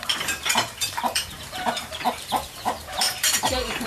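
Chickens clucking in short, uneven calls, two or three a second, with a few sharp clinks of spoons on bowls.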